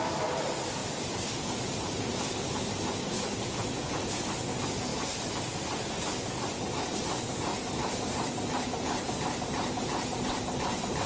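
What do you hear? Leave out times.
Cold heading screw-making machine running, its punches striking wire blanks in a fast, even clattering rhythm over a steady mechanical din.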